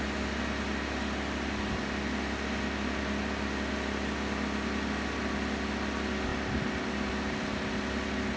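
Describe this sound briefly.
Marine travel lift's engine running steadily with a constant low drone and a few steady tones as its slings hoist a sailboat out of the water.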